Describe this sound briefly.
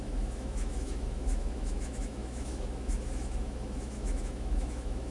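Pencil writing on lined notebook paper: a run of short, faint, scratchy strokes as words are written out, over a steady low hum.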